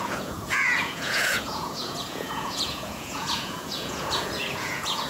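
A crow cawing twice, about a second in and again half a second later, over scattered chirps of small birds.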